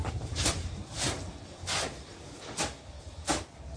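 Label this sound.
shovel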